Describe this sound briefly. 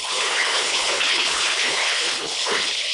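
Water running and splashing steadily onto a concrete floor.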